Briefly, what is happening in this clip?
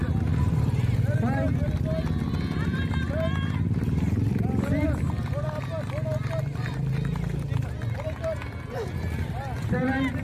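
Motorcycle engine running at low speed as the bike rolls slowly forward, a steady low rumble under people talking throughout.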